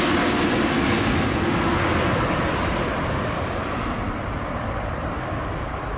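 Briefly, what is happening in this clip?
Jet airliner on final approach passing low overhead.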